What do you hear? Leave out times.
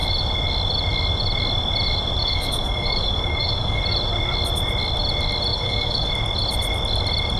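Night chorus of calling insects.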